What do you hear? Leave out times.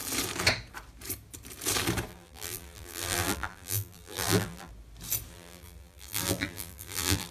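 Clear glittery slime squished and pulled by hand, a scatter of wet sticky clicks and pops. After a short lull, a knife scoring a block of crunchy bead slime gives a dense run of sharp crisp crackles and crunches.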